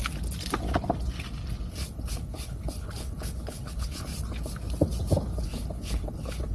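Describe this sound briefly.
Water poured onto a pile of wet rocks, trickling and splashing over the stone to rinse off sticky mud, with a few knocks and scrapes of a hand tool against the rocks.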